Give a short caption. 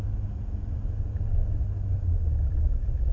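Citroën Xantia being driven hard, heard from inside the cabin: a steady low rumble of engine and tyres, with the engine note rising and falling a few times as the car accelerates and eases off through the bends.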